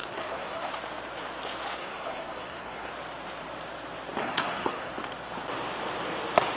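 Steady noise of a large indoor soccer hall, broken by a few sharp knocks of a soccer ball being kicked, the loudest near the end.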